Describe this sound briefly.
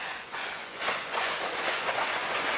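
A China Railways JS (Jianshe) class 2-8-2 steam locomotive working up a grade. Its regular exhaust beats grow steadily louder as it approaches.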